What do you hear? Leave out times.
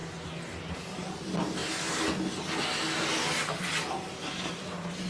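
Vacuum cleaner running with a steady hum while its hose nozzle rubs and scrapes along the floor and the rug edge. The suction hiss swells and fades as the nozzle moves.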